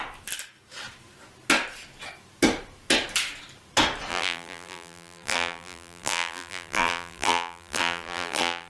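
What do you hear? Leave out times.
Hultafors axe hewing a block of raw birch on a chopping stump.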